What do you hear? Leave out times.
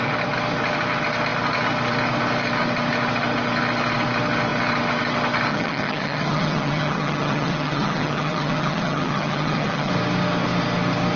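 Metal lathe running under power feed while a single-point tool cuts a square thread in a metal bar: a steady motor and gear drone.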